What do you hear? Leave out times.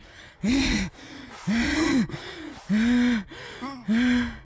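A person groaning and gasping in distress: a rapid run of loud cries that starts suddenly out of silence.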